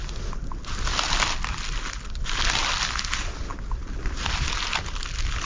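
Footsteps crunching through dry leaves and brush, about one step a second.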